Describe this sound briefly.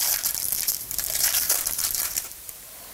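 Foil wrapper of a 2017 Bowman's Best baseball card pack being torn open and crinkled by hand.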